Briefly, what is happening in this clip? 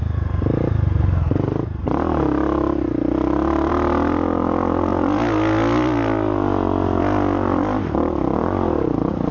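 Honda CRF250F's single-cylinder four-stroke dirt bike engine under way, its note rising and falling over and over as the throttle is opened and closed.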